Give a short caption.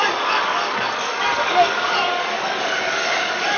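Crowd murmur and shouted voices around a boxing ring.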